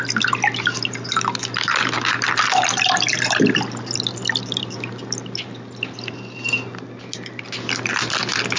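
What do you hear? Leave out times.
Water dripping and trickling from a squeezed plastic bag through a mesh strainer into a glass measuring cup, the strainer holding back the gel.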